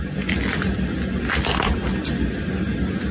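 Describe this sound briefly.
Plastic and paper packaging crinkling as hands work a lace collar loose from its cardboard backing: soft rustling with a few short crackles.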